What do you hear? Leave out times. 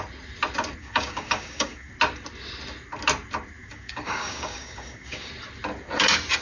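Scattered small clicks and taps of metal and plastic parts handled inside a PC case as expansion-slot covers are worked loose with a screwdriver and a large graphics card is fitted.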